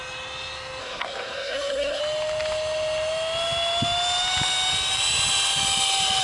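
Windrider BD-5 light aircraft flying by, its engine a steady whine that rises in pitch and grows louder as it comes closer. A single sharp click about a second in.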